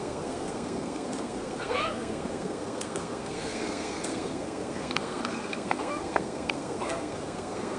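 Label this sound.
bird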